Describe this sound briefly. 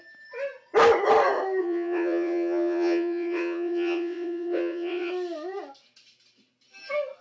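Weimaraner howling in a run of about five long howls.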